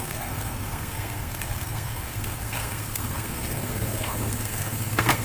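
Soy-sauce braising sauce bubbling steadily at a boil in a stainless steel pan, stirred with a wooden spatula at first. A few light clicks come near the end.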